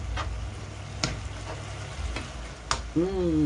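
Metal spoon stirring garlic spinach in a nonstick frying pan, clicking sharply against the pan a few times over the sizzle of the frying greens.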